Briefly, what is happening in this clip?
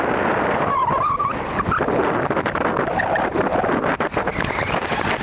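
Skis sliding and scraping over packed, groomed snow in a steady run, with wind rushing over the microphone.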